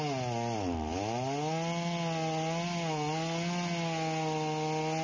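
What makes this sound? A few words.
chainsaw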